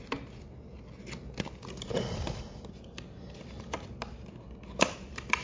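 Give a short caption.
Clear plastic packaging being handled and opened: scattered clicks and crinkles of stiff plastic.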